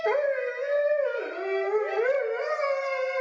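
Doberman howling in long, continuous notes whose pitch wavers and slides up and down, starting just after a brief pause.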